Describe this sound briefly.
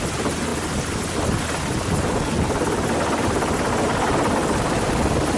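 Navy Seahawk helicopter hovering low overhead during a hoist, its rotor noise a steady, even rush.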